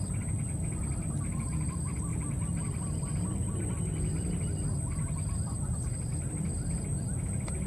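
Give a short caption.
Steady insect chorus.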